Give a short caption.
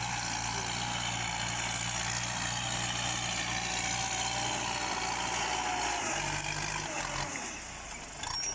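Farm tractor engine running steadily under load as it pulls a disc plough through the soil.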